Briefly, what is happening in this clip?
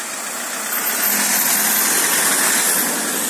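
A car driving past on a narrow street.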